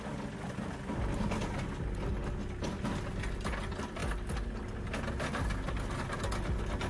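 Tractor engine running while a box blade with its scarifiers lowered drags over packed snow and ice, a dense clatter of scraping and clicking on top of the engine. It gets louder about a second in.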